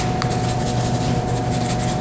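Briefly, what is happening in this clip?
Garlic salt shaken from a plastic shaker: a faint, scratchy patter of granules.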